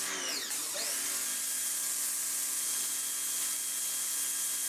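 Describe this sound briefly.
Ryobi 2000 W electric pressure washer running, its motor and pump giving a steady hum under the hiss of the high-pressure jet from the narrow pinpoint nozzle.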